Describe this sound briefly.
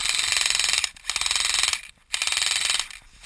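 Airsoft rifle firing three long full-auto bursts in quick succession, a fast rattle of shots.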